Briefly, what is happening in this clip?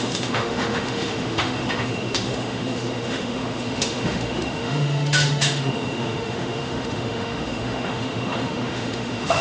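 Grated potato rösti frying in a hot pan: a steady sizzle, broken by a few sharp clicks of a spatula against the pan.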